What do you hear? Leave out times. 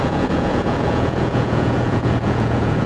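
Ducati Monster 620's air-cooled L-twin running steadily at cruising speed, with wind rush over the microphone.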